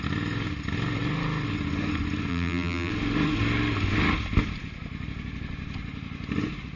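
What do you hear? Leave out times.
Adventure motorcycle engine revving up and down at low speed over rough ground.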